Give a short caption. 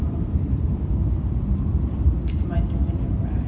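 A steady low rumble of room noise in a large function room, with faint murmured voices now and then.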